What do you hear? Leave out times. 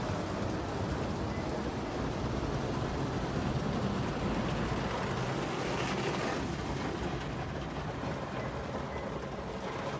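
Automatic gantry car wash heard from inside a kei van's cab.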